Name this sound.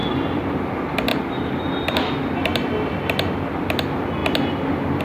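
computer mouse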